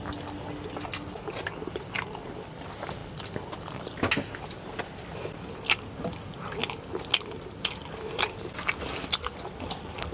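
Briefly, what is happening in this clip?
Close-up eating sounds of a man having roti and egg curry by hand from a steel plate: chewing, with irregular small clicks and taps.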